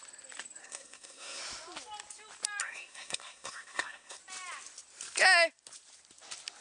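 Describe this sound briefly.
Footsteps of someone walking in sandals down a leaf-strewn dirt trail: irregular crunches, scuffs and clicks.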